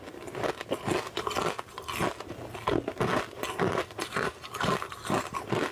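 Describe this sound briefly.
Hard ice cubes with frozen pomegranate seeds being bitten and chewed.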